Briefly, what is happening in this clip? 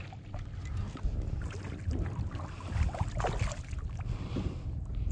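Water splashing as a hooked spotted bass thrashes at the surface beside the boat and is lifted aboard, over water lapping against the hull and a low wind rumble on the microphone.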